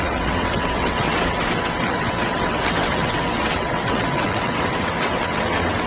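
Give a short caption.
Steady rushing noise with a faint high steady tone.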